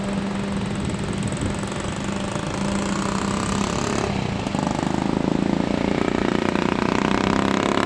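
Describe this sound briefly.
Steady rush of churning white water across a channel, under a constant low mechanical hum.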